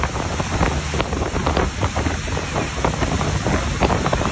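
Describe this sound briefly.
Motorboat's wake churning and rushing behind the stern, with wind buffeting the microphone in frequent gusts.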